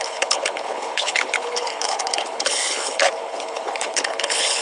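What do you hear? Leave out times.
Sped-up tool work on a generator: a dense run of sharp metallic clicks, clinks and rattles as the fuel tank's bolts are driven out with a cordless drill and socket and the tank is lifted off. The fast playback makes it sound thin and high.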